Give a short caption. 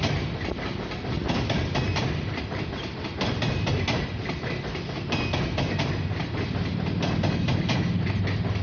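Loaded coal hopper cars of a long freight train rolling past over a girder bridge: steel wheels clicking over the rail joints in a steady clickety-clack above a continuous rumble that swells and eases as the cars go by.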